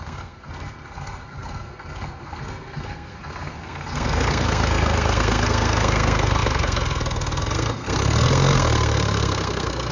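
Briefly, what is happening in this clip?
Sonalika DI 35 tractor's diesel engine revving hard in repeated bursts, each rising and falling in pitch, and dropping back to a ticking idle in between.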